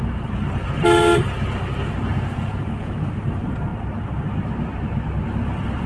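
A car horn sounds one short toot about half a second in, the loudest thing here, over the steady engine and tyre hum heard inside a moving car's cabin.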